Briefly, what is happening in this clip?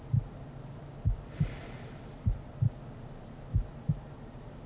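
Heartbeat sound.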